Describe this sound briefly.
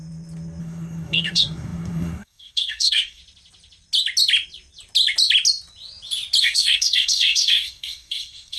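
Bar-winged prinia (ciblek) singing: over a dozen loud bursts of fast, high-pitched chirps and trills with short pauses between them.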